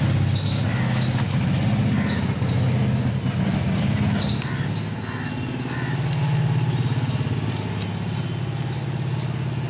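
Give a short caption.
Outdoor ambience of small animals chirping.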